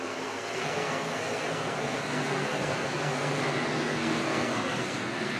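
Field of dirt-track modified race cars running around the oval, heard from a distance as a steady engine drone under a hiss. It swells a little in the middle and eases slightly near the end.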